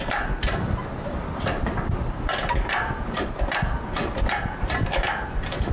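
One-ton shop crane lifting a hanging air compressor: irregular metallic clanks and clicks, about one or two a second, over a low rumble.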